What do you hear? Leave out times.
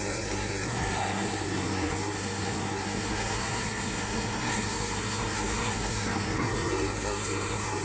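JCB 3DX backhoe loader's diesel engine running steadily under load as its front bucket pushes and levels soil.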